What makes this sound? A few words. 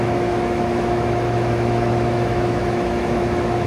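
electric locomotive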